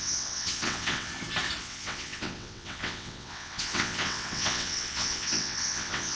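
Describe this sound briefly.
Robocap 20 N Nespresso-compatible capsule filling and sealing machine running.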